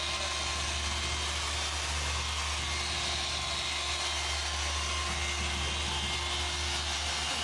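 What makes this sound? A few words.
car polisher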